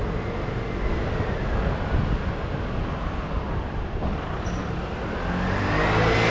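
A car driving on the road: steady tyre and engine noise. About five seconds in it grows louder as an engine note comes up.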